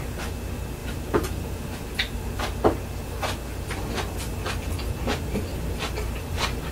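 Eating sounds: light clicks and taps of disposable wooden chopsticks against a bowl and plate, with chewing, scattered a few times a second and faint.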